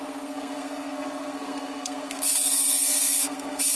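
Dyson Airwrap styler blowing through its curling barrel: two short clicks about two seconds in, then a loud rush of air with a high whine, which cuts out briefly and starts again near the end. A steady low hum runs underneath.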